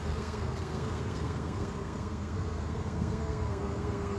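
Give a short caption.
Honeybees buzzing around an opened hive: a steady drone, with the pitch of single bees wavering gently as they fly about.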